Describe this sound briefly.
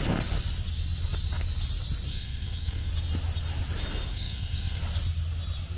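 Outdoor ambience: a steady low rumble with insects chirping in faint, rhythmic pulses.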